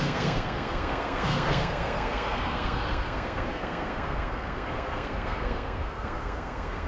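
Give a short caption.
Oil tank-car freight train rumbling away after passing.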